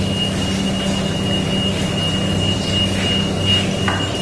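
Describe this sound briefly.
A steady low mechanical hum with a constant thin high-pitched whine above it. A few faint clicks come as a long knife slices through a block of bluefin tuna on a wooden cutting board.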